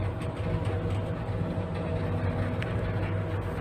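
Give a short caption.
Zremb passenger elevator travelling down, heard from inside the car: a steady low hum with a few faint steady tones from the drive and the car running in the shaft.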